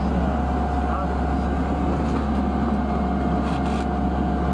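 Steady rushing noise of a sailboat under way at sea, holding an even level throughout, with a constant thin whine over it.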